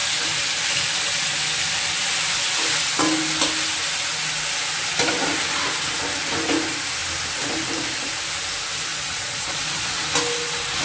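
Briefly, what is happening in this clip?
Grated carrots sizzling as they fry in hot refined oil in an aluminium kadhai, a steady frying hiss. A metal slotted spatula stirring them gives a few short scrapes and taps.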